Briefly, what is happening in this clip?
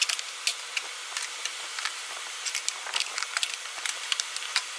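Steady hiss with many irregular sharp clicks and scrapes of hard plastic as a screwdriver pries a snap-on stock plastic air intake tube off its clip.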